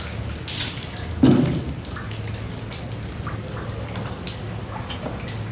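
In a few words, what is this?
dripping water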